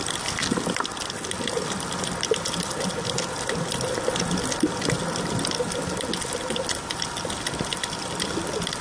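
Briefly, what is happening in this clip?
Underwater sound over a coral reef: a constant, irregular crackle of many sharp clicks, with a faint steady hum beneath.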